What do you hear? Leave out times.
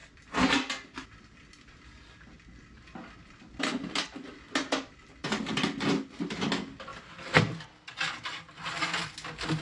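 Thin sheet steel from a cut 55-gallon drum clanking, tapping and scraping as it is bent and stovepipe sections are fitted together.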